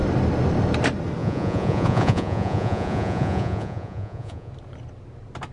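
Car cabin noise while driving slowly: a steady engine and road rumble that dies down over the last two seconds as the car comes to a stop, with a few sharp clicks along the way.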